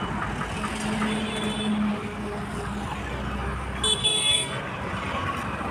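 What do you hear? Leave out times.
City street traffic: cars and auto-rickshaws running past.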